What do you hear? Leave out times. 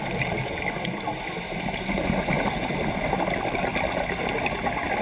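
Scuba diver breathing through a regulator, heard underwater.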